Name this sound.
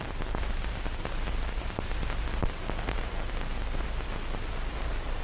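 film soundtrack noise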